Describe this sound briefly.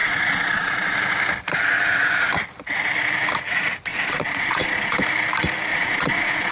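ECX Barrage Gen2 RC crawler's electric motor and gears whining as the truck drives.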